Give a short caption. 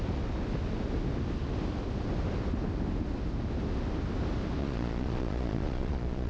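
Steady wind buffeting the microphone over the rush of open-sea waves: a constant noise heavy in the low end.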